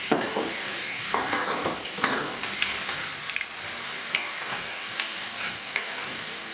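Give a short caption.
Chopped onion and cilantro sizzling in oil in a stainless steel frying pan, with a steady frying hiss. Diced tomato is spooned into the pan and stirred with a metal spoon, which clicks and scrapes against the pan.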